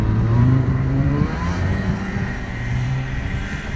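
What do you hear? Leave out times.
Ski-Doo Tundra 600 EFI two-stroke snowmobile accelerating away.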